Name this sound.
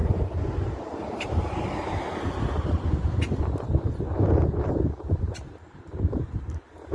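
wind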